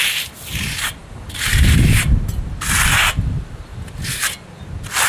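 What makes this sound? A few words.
concrete trowel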